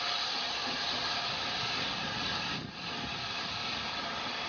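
Hunslet Austerity 0-6-0 saddle tank steam locomotive working hard as it approaches with its train: a loud, steady rush of exhaust and steam, with a brief dip about three seconds in.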